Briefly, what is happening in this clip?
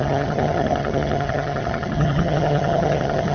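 Underwater noise heard through a camera housing.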